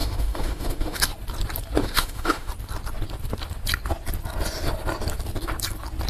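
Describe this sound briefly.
Close-miked eating sounds: a person chewing and crunching food.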